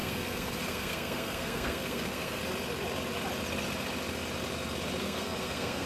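Diesel engines of heavy machinery, such as the excavators clearing landslide debris, running steadily in a continuous low hum.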